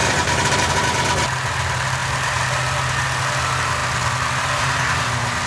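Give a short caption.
Snowmobile engine running steadily under way.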